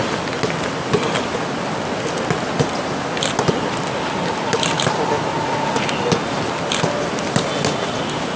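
Sharp, irregular thumps from footballers training on a grass pitch, about a dozen spread unevenly, with faint open-air background between them.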